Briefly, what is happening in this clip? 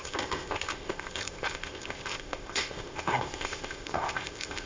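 Close-miked chewing of a mouthful of catfish and pickled bamboo-shoot curry.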